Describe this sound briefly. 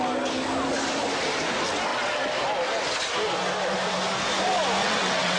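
Rally car engine run hard at speed on a gravel stage, its note stepping down in pitch late on as the car goes by, over crowd noise.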